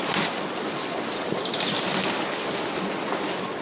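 Mountain gorilla feeding in dense foliage: faint rustling and crackling of leaves and stems, with one sharp snap about a third of a second in. A steady high insect hum runs underneath.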